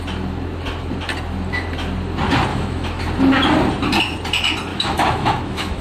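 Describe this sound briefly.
Engine of a tracked XCMG drilling rig running with a steady low drone while its steel crawler tracks clank and knock as the machine climbs onto a lowboy trailer.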